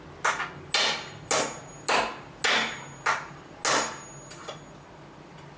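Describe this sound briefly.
Claw hammer striking iron nails in a wooden board to knock them out.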